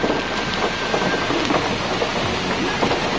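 Heavy rain pouring steadily, with scattered close drops tapping.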